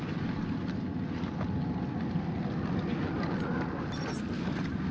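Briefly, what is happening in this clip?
Traxxas TRX-4 RC crawler's electric motor and gearbox whirring steadily as it drives, with scattered crackles and clicks of its tyres rolling over snow, dead leaves and twigs.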